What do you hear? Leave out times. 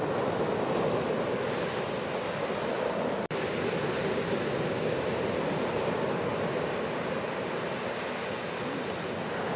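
Steady rushing wash of ocean waves breaking.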